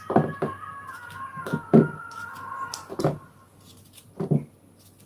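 Small round green eggplants dropped one at a time into a plastic bowl, each landing with a dull knock, about five in all. A faint steady high tone runs underneath and fades out about two and a half seconds in.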